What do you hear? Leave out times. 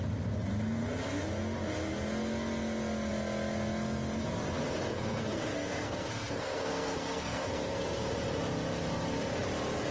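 Fox-body Mustang drag car's 460 big-block V8 idling.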